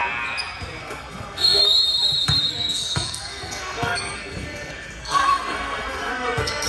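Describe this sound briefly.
Basketball game noise in a large gym hall: a ball bouncing on the hardwood court, short high sneaker squeaks and players' voices, all echoing.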